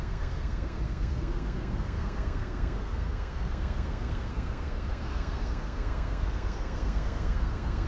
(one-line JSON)
{"title": "islands tail, Mitte, Berlin, Germany - time map", "date": "2015-09-02 13:53:00", "description": "... on the hull of the ship\nSonopoetic paths Berlin", "latitude": "52.51", "longitude": "13.41", "altitude": "32", "timezone": "Europe/Berlin"}